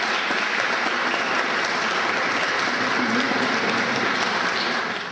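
Audience applauding steadily, dying away about four and a half seconds in.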